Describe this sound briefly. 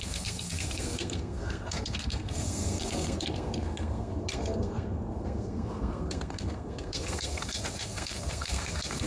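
Aerosol spray-paint can hissing in repeated bursts of varying length, stopping and starting between passes.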